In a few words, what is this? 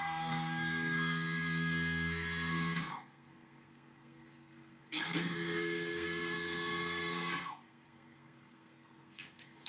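bobbin winder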